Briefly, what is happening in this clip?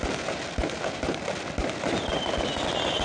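Fireworks display going off in a dense, continuous barrage of crackling and sharp bangs, with runs of shrill falling whistles.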